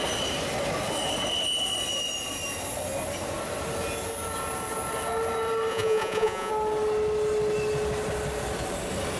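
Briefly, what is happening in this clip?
Freight train of autorack cars rolling past close by: a steady rumble of wheels on rail.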